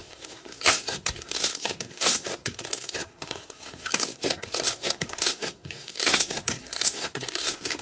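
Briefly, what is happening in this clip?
Slime pressed and squeezed by hand.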